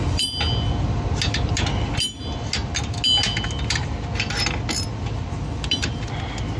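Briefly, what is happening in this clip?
Socket and ratchet clinking against metal while a rusted upstream exhaust O2 sensor is cracked loose: scattered sharp metallic clinks with a short ring, some in quick clusters, over a steady low hum.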